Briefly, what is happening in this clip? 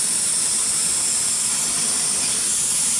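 Pulse heat press running a bonding cycle on an iPhone touch flex cable.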